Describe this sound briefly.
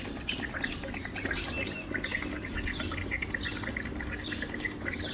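Water trickling and dripping steadily in a small tabletop decorative fountain, many quick plinks over a low steady hum.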